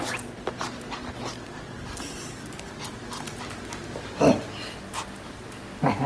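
Shih Tzu tussling with a plush toy, making short dog noises. The two loudest come about two-thirds of the way in and near the end, over light scuffling and clicks.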